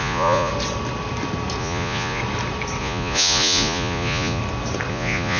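A cat crunching dry cat treats taken from a hand: two sharp crunches close together a little past halfway, then a few faint clicks of chewing.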